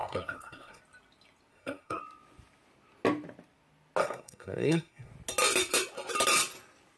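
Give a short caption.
Water poured from a plastic bottle into a 1-litre stainless steel camping kettle, the pouring rising in pitch as the kettle fills.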